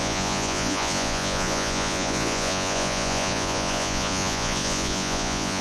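Steady rushing of flowing stream water, with one short sharp sound about half a second in.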